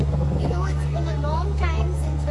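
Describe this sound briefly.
Ferry's engine droning steadily, a loud, low, unbroken hum, with people talking and laughing over it.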